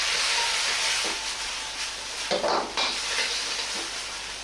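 Steel ladle stirring a bubbling, thickening sauce in a wok over a gas flame: a steady sizzling hiss, with the ladle knocking against the wok a few times a little past halfway. The sauce is being stirred fast just after potato-starch slurry went in, so it thickens without lumps.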